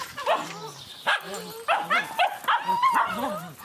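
Cavalier King Charles spaniels barking repeatedly in short, excited calls.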